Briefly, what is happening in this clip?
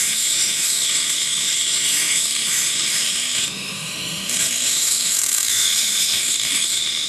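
A few light metallic clicks from handling the parts.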